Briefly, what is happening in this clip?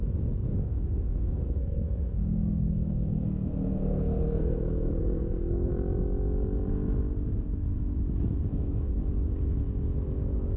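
Sport motorcycle engine running at road speed, its pitch rising and falling several times as the throttle opens and closes, over a heavy low rumble of wind and road noise.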